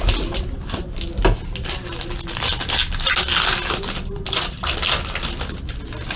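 Foil trading-card pack being torn open and its wrapper crinkled by hand: a run of irregular crackles and rustles, busiest in the middle.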